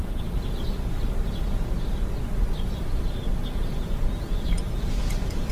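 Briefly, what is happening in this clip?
Steady rain ambience, an even rush heaviest in the low end.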